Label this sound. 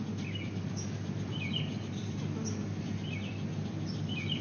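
bird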